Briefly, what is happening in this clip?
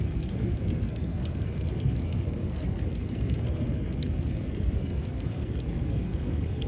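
Heavy thunderstorm rain pouring, with close raindrops ticking and a low rumble of thunder underneath.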